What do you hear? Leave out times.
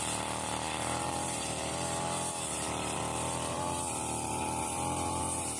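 Backpack petrol brush cutter running hard while its blade cuts grass and woody undergrowth, the engine pitch rising and falling throughout.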